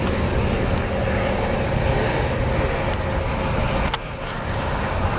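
Metrolink commuter train pulling away, a steady rumble of wheels on rail and diesel locomotive, with one sharp knock about four seconds in.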